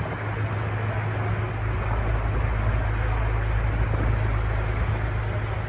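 Steady low drone of a passenger boat's engine, under an even rush of water and wind.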